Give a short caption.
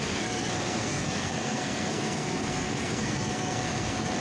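Bread crumb production line machinery running.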